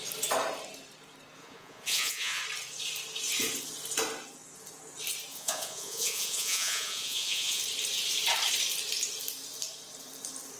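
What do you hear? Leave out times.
Ginger-garlic paste sizzling in hot oil in a stainless steel kadai, with a steel slotted spoon scraping and clinking against the pan as it is stirred.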